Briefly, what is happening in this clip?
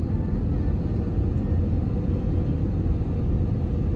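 Steady, loud roar of an airliner's jet engines and rushing air as heard inside the passenger cabin in flight, deep and even throughout.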